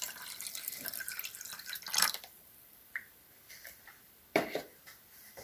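Coloured water poured from a small plastic cup into a plastic jug of red water: faint splashing and crackling of foaming liquid for about two and a half seconds. A single light knock about four and a half seconds in.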